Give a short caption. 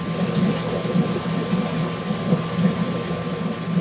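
Reef aquarium's pumps and water circulation running: a steady mechanical hum under a constant rushing water noise.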